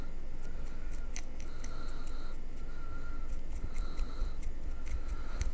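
Stiff dry brush stroked back and forth over a small plastic miniature: a regular run of about seven short scraping strokes, each around half a second long, with light clicks of the brush and model between them.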